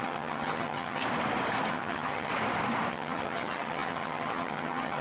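Shallow river flowing over rocks, a steady even hiss of running water.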